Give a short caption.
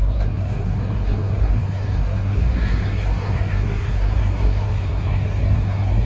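A steady low engine drone throughout, with people's voices chattering in the background.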